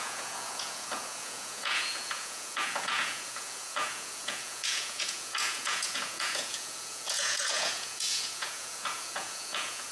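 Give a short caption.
A Phillips screwdriver driving screws by hand into a kayak bow mount: irregular sharp clicks and taps of metal on the screw heads and hardware.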